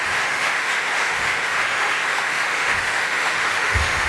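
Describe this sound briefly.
Audience applause, a dense steady clapping that holds at one level without letting up.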